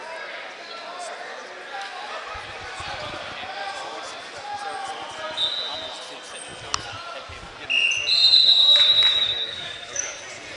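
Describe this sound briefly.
Crowd murmur in a large gym.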